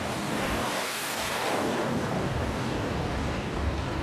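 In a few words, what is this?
jet engine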